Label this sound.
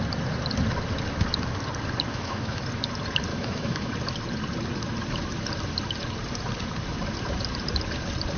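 stream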